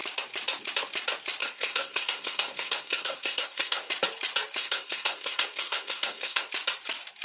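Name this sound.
air rifle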